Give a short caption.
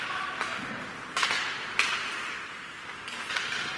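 Ice hockey play on an indoor rink: about eight sharp cracks of sticks striking the puck and the puck hitting the boards, each ringing out in the hall, over the hiss of skates scraping the ice.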